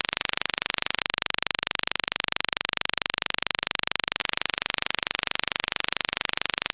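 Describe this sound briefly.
Steady, even hiss that does not change and has no distinct events in it.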